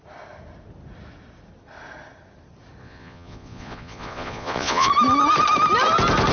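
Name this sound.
scream, gunfire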